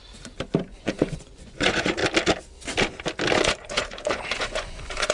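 Irregular clicking and clattering as the freed valve cover is handled and lifted off the engine, with small hard knocks of metal and plastic parts.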